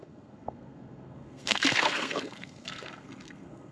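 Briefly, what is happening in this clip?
A spiny dogfish shark dropped back into the water.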